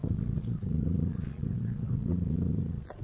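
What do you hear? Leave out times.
Domestic cat purring steadily while kneading a fleece cushion.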